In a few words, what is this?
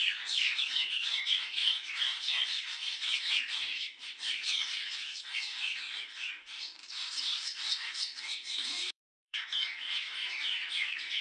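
birds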